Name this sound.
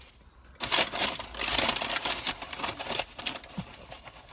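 paper packaging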